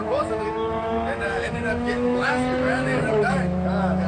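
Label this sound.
vehicle engine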